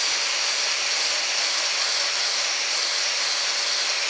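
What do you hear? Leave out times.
Angle grinder on a mower-blade sharpening jig running steadily with a high whine and hiss.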